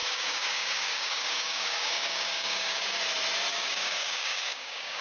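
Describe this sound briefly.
Multi-engine modified pulling tractor running hard down the track under load, a loud, steady, harsh engine racket.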